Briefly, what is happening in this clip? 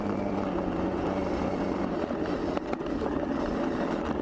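KTM motocross bike's engine heard from a camera mounted on the bike, running continuously with its pitch rising and falling as the throttle is worked around the track, over steady wind and track noise.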